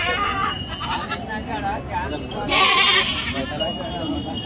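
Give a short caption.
Crowd of men talking in the background at a busy livestock market.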